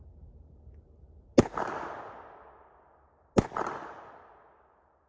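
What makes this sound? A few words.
gunshot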